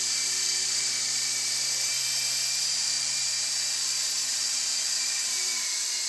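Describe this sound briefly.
Nano Lama electric RC helicopter flying.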